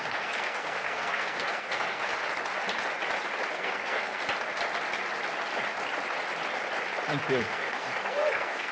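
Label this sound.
audience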